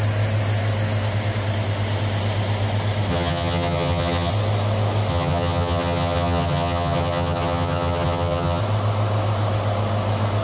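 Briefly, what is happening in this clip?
Heavy diesel engine of logging machinery running steadily at constant speed, a deep unbroken drone.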